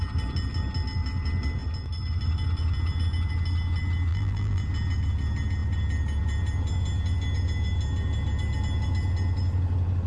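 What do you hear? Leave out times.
A lash-up of GE U20C and EMD SD40-BB diesel locomotives running past. A steady engine rumble grows louder as the units come close.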